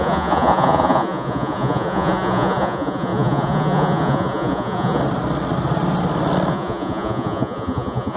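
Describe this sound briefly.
Small Mokai motorized-kayak engine running at low throttle.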